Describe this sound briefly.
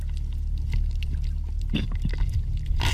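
Water heard through an underwater camera: a steady low, muffled rumble with scattered sharp clicks and crackles.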